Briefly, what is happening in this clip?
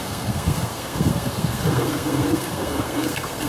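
Brush strokes spreading two-part epoxy over a plywood lid: scattered soft knocks and handling noise.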